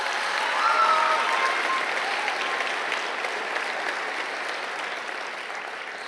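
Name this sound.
applause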